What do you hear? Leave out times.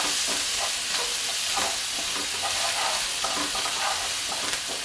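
Ginger-chilli paste, curry leaves and spices sizzling in hot oil in a nonstick frying pan while a wooden spatula stirs and scrapes through them.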